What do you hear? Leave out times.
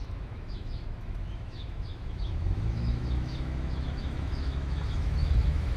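Street traffic.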